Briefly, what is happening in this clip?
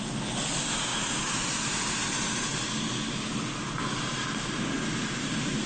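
Brush bristles and fingers drawn through long, dry hair: a soft rustling hiss that swells with each slow stroke.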